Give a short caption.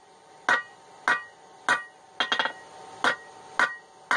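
Blacksmith's hand hammer striking hot steel held in tongs on an anvil, drawing out a point on an old ball peen hammer head.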